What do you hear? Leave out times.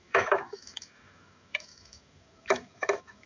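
Small plastic clicks, taps and rattles of a toy diesel locomotive being unscrewed and pulled apart by hand.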